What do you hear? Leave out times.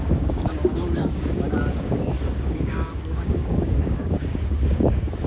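Wind buffeting the microphone aboard a boat on choppy water, a steady low rumble with water washing and slapping irregularly. Faint voices come through now and then.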